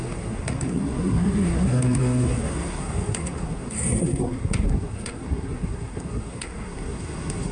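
Riding noise picked up by a handlebar-mounted phone on a moving bicycle: a steady road and wind rumble with frequent small clicks and rattles. A passing vehicle's engine hums for a couple of seconds from about half a second in, and a brief, louder burst of noise comes about three and a half seconds in.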